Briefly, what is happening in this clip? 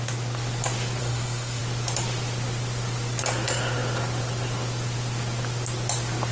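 Irregular, scattered clicks of a computer mouse and keyboard, about a dozen in all, some in quick pairs, over a steady low hum.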